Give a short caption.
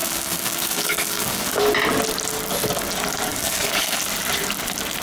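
Thick sauce sizzling and bubbling as it reduces in a small saucepan, with a silicone spatula stirring and scraping the pan.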